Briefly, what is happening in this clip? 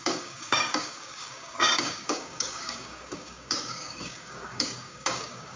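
Metal spoon scraping and clinking against a stainless steel pan in quick repeated strokes, stirring diced carrots and ham frying in oil and butter, over a steady sizzle.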